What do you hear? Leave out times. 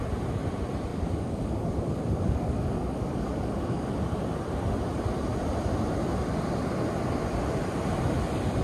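A helicopter passes overhead.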